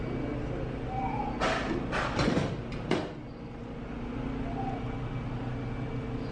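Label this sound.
cooking utensils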